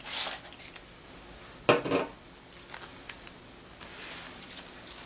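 Pump spray bottle of ZAGG application solution squirting. A short hiss comes about half a second in, and a sharp click with a louder hiss about two seconds in, followed by a few fainter short squirts.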